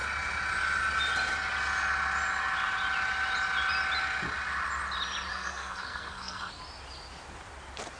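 Small electric motor of a ChickenGuard Premium automatic coop door opener running with a steady whine as it winds the sliding door down on its cord, during calibration of the door's closed position. It stops about six and a half seconds in, when the door is fully closed and the button is let go.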